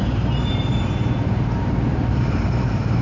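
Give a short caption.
MTR East Rail Line mid-life refurbished (MLR) electric train running on the track, heard from on board.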